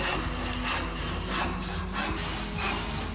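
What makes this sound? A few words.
handsaw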